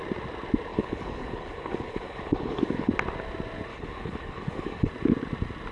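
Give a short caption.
River water heard through an underwater camera: muffled gurgling, with scattered clicks and knocks throughout.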